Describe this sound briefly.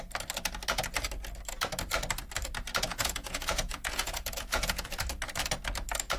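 Continuous typing on a Leading Edge 8815K keyboard with Keytek inductive key switches and PBT keycaps.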